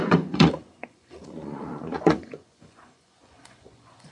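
Wooden tool-chest drawers pushed shut on their 10-inch drawer glides: a couple of knocks in the first second, and another sharp knock a little past two seconds in.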